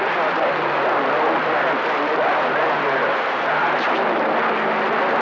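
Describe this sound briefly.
CB radio receiver on channel 28 picking up skip: constant static with faint, overlapping, unintelligible voices of distant stations piled on top of each other.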